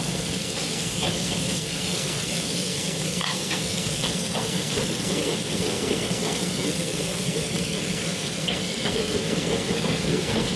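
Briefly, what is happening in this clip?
Bean sprouts sizzling in a hot iron wok over a gas flame while a metal ladle stirs and tosses them, with a few light clicks of the ladle against the wok.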